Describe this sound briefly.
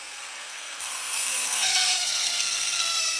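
Electric drill boring into a steel plate clamped in a vise, its motor whining under load, with the pitch sagging slowly as the bit bites.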